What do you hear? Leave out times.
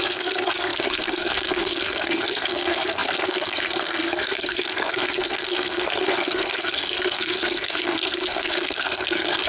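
Water pouring in a steady stream into a stone water trough (sugak), splashing without a break.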